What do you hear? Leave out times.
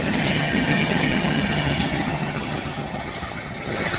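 LHB passenger coaches of an express train running past on the adjacent track, their wheels rumbling on the rails.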